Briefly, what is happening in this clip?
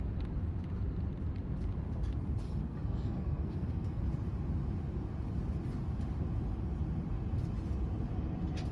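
Steady low running noise of a Shinkansen E5 series bullet train heard from inside the passenger cabin, as the train runs into a station.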